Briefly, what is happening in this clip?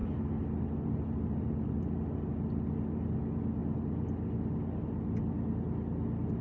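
Truck cab interior at steady motorway speed: the diesel engine and road noise make a constant low drone with a steady hum.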